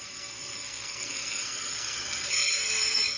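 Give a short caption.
Angle grinder with a diamond blade: it spins free with a steady whine.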